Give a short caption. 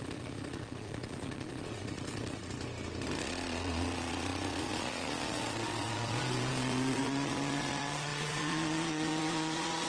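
Small petrol engine of a Japanese trench-digging machine started again after a faint high steady trill and a few clicks.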